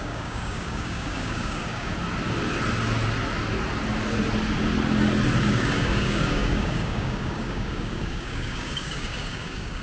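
City road traffic: steady engine and tyre noise, with one vehicle's engine growing louder toward the middle and fading away near the end as it passes.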